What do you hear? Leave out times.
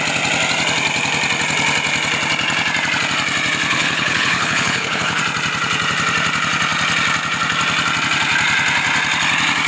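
Kubota G3000 hand tractor's single-cylinder diesel engine running steadily under load as it pulls a plough through deep, flooded paddy mud.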